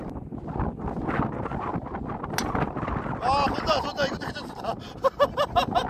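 Strong wind buffeting the microphone, a constant low rumble, with indistinct voices in the background in the second half. A single sharp click about two and a half seconds in.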